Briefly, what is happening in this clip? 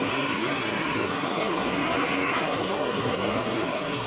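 Jet airliner engines running on the runway.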